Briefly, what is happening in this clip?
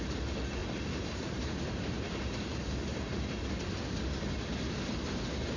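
Freight train's loaded hopper and gondola cars rolling past at a grade crossing: a steady rumble and clatter of wheels on the rails.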